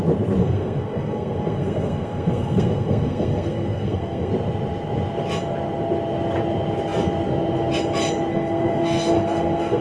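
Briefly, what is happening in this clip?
London Overground electric multiple unit running over curved track and pointwork, heard from the driver's cab: steady running noise with long, slowly falling whining tones and scattered clicks of the wheels over rail joints and points.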